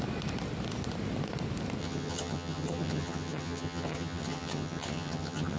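Wood campfire crackling: sharp, irregular pops of burning logs over the steady low noise of the flames, the loudest pop about four seconds in.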